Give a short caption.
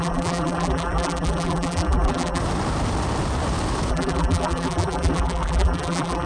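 Steady road and wind noise of a car driving: an even rushing sound with a deep rumble underneath.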